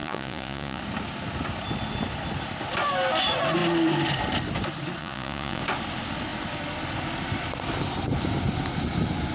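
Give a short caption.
JCB backhoe loader's diesel engine running steadily, with a few sharp knocks and a couple of brief pitched sounds over it.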